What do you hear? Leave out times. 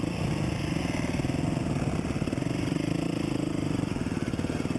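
Dirt bike engines running and revving as a group of off-road motorcycles ride, heard from a camera on one of the bikes, with the engine pitch rising and falling as the riders work the throttles.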